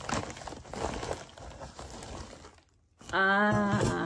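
Plastic mailing bag crinkling and rustling as it is handled. It breaks off for a moment of silence just before three seconds in, then a drawn-out, loud vocal "ah" comes near the end.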